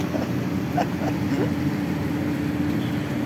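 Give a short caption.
Steady outdoor background hum with one constant low drone tone and a rushing noise underneath, like a nearby vehicle engine running.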